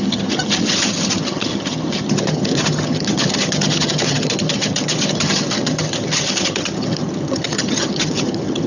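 Dry fallen leaves rustling and crackling as they are kicked over a smoking fire pit: a faint, irregular run of small crackles.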